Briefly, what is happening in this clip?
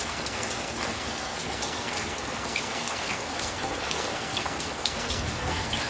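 Steady rain falling on a corrugated metal roof and a wet concrete yard, with many fine drop ticks.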